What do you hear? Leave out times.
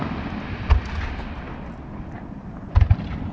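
Aerial firework shells bursting.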